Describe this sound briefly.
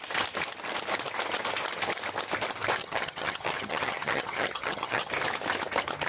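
Crowd applauding, dense clapping that starts suddenly and keeps up steadily.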